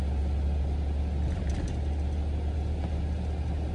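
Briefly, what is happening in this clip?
Truck engine and road noise heard from inside the cab while driving on a snowy road.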